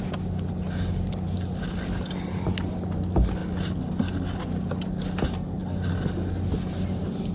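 A steady low engine drone, with several sharp knocks and clicks as a landed fish is handled in a metal-framed landing net on wooden dock boards; the loudest knock comes about three seconds in.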